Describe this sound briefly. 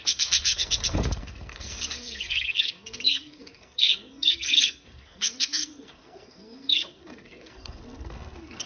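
A flock of budgerigars chirping and chattering.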